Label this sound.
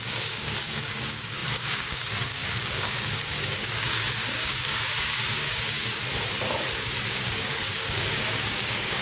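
frying food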